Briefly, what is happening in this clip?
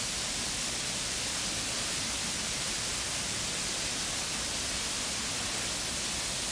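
Steady, loud rush of a waterfall swollen with muddy floodwater after heavy rain, pouring over the ledge and churning in the river below.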